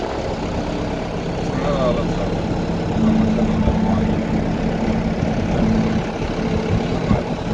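Engine and road noise of a moving vehicle heard from inside, steady throughout, with a low hum that grows stronger about three seconds in.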